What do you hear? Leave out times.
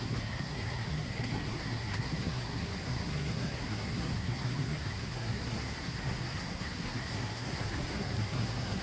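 Steady din of a fishing vessel's fish-handling gear: a low rumble and a constant high whine over the hiss of running water as a mass of herring is sluiced down a chute.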